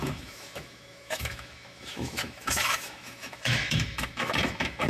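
Hard plastic interior car trim being handled and fitted: a string of knocks and clacks, the loudest a sharp clack about two-thirds of the way through, followed by several quicker ones.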